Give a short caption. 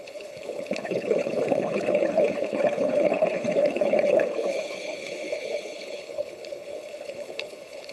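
A scuba diver breathing through a regulator, heard underwater.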